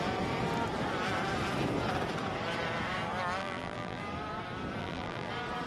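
ROK shifter karts' 125cc two-stroke engines buzzing fairly faintly as they race, pitch climbing and dropping with the revs and gear changes, a little quieter in the second half.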